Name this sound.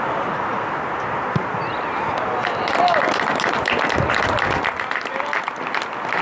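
clapping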